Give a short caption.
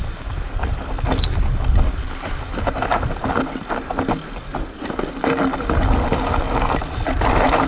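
Trek Slash 8 full-suspension mountain bike descending a loose, rocky trail: tyres crunching over rock and gravel, with the chain and parts clattering on every bump and wind buffeting the microphone.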